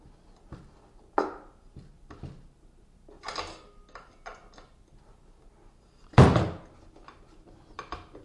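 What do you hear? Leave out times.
Hand tools and small metal hardware clinking and knocking against a wooden workbench while a nut is held with a socket and driven on with a screwdriver. Scattered clicks and knocks.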